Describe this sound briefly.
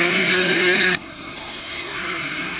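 OS 46 two-stroke glow engine of a model airplane running at high throttle, a loud steady high buzz.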